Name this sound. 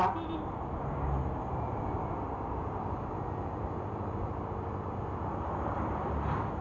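vehicle horn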